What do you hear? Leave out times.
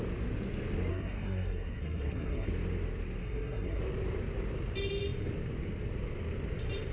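City street traffic heard from a moving scooter: a steady low rumble of engines and road noise, with a few short vehicle horn toots.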